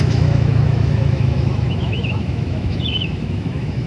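A low engine hum that slowly fades, with a small bird giving short chirps about once a second and a single sharp click near the start.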